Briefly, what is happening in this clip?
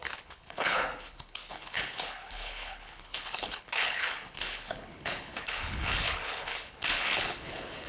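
Tarot cards being shuffled and laid on a table: a series of soft, short rustles and light taps of card stock.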